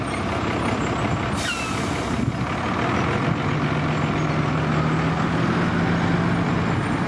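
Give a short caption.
Heavy diesel dump truck engines running steadily as a tipper with its bed raised unloads crushed stone, the engine note rising and falling a few times.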